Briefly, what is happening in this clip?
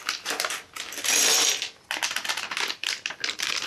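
Plastic parts bags crinkling and tearing as they are opened and a kit of small circuit boards, connectors and components is tipped out onto a rubber cutting mat.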